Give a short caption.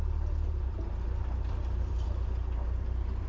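1941 Chevrolet truck's engine running as the truck pulls out and drives off.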